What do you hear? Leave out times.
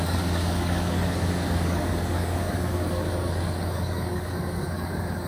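Kubota DC-93 combine harvester running steadily with a loud, even low drone from its diesel engine as it cuts and threshes rice.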